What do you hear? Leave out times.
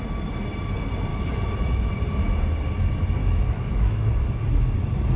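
Singapore MRT train at an underground platform: a steady warning tone.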